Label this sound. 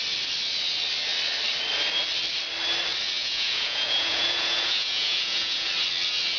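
grinder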